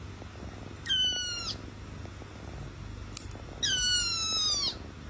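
A cat giving two high-pitched mews that slide down in pitch, about three seconds apart, over a low steady hum.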